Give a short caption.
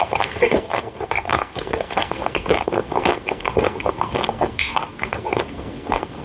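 Close-miked crunching bites and chewing of an Okdongja milk caramel ice cream bar: many quick, irregular crunches.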